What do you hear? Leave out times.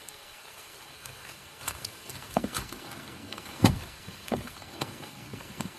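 Scattered clunks, clicks and knocks of gear and doors being handled around a car, a few of them louder, over a steady background hiss.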